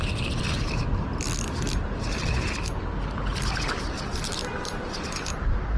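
A hooked rainbow trout being landed in a shallow creek: short, irregular bursts of crisp splashing over a steady low rumble of wind and moving water.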